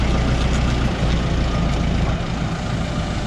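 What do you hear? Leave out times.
Fendt tractor diesel engine running, its pitch shifting a few times as the revs change.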